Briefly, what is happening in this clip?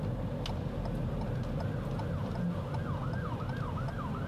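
Emergency vehicle siren heard from inside a car over its steady engine and tyre noise.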